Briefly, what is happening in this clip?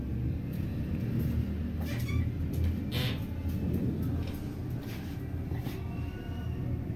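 Flat steel spatula scraping and pushing moist roasted semolina around a steel kadhai, with irregular scrapes and light clicks of metal on metal over a steady low rumble.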